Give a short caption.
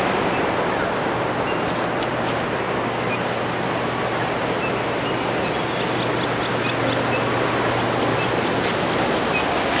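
Steady outdoor ambience, an even wash of noise with no single source standing out, with a few faint bird chirps over it.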